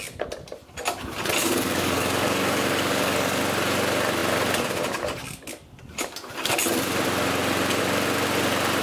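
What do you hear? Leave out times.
Briggs & Stratton 35 Classic single-cylinder petrol lawnmower engine pull-started with its recoil cord.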